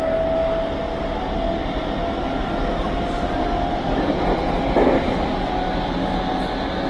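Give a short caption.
Meitetsu 3500 series electric train running, its GTO-VVVF inverter whine climbing slowly in pitch as the train gathers speed, several times dropping back and climbing again. A few wheel knocks over rail joints are heard along the way.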